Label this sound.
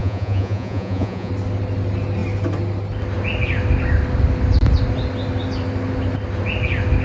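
bird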